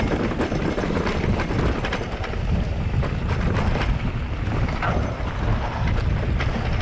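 Norco Sight VLT electric mountain bike rolling over a dirt trail: a steady rumble of tyres and wind on the microphone, broken by frequent sharp clicks and rattles from the bike over rough ground.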